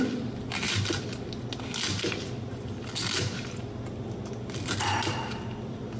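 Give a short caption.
Chef's knife slicing through cabbage onto a plastic cutting board, each stroke a crisp crunch ending in a knock on the board.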